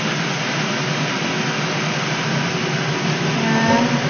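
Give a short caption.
Steady rushing hum of a running ventilation fan.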